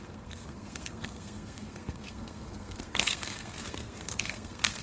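Baking soda lumps crushed and squeezed in the hand: soft, irregular crunches and crackles as the packed powder breaks apart, the loudest crunch about three seconds in.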